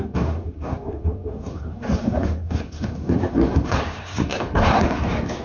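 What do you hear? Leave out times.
A cardboard shipping box being opened by hand.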